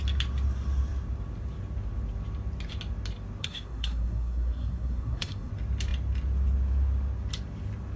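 Small plastic and metal parts of a ring light's phone holder clicking and knocking as they are fitted together by hand: scattered, irregular clicks.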